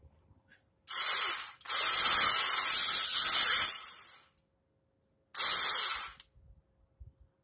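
Electric winch running in three bursts, a short one, a longer one of about two seconds, then another short one, as it pays out cable.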